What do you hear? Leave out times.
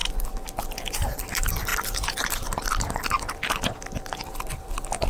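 A corgi chewing and crunching raw food, with irregular crunches and wet chewing.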